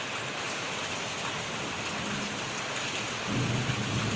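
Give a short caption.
Steady heavy rain drumming on a tin roof, a dense hiss. Low rumbles of thunder sound under it.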